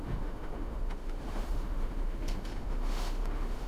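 Steady low rumble of wind buffeting the microphone over noise around a small boat on the water, with a few brief sharp sounds in the second half.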